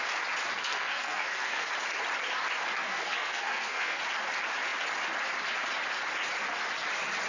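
Audience applauding with steady, sustained clapping.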